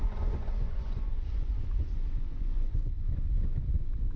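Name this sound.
car engine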